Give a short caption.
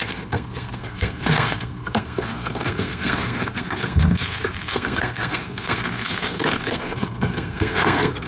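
Cardboard toy box being opened by hand and its packaging pulled out: irregular rustling, scraping, crinkling and clicks of cardboard and plastic.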